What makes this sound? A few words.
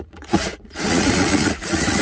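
cordless drill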